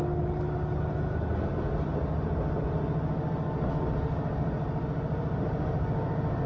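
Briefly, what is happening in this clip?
JR East KiHa 110 series diesel railcar running, heard from inside the passenger cabin: a steady drone of the diesel engine and running gear.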